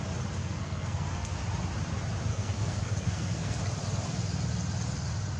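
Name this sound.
traffic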